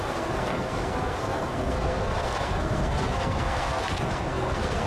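Steady wind rumbling on the microphone, with the wash of the sea around a small fishing boat.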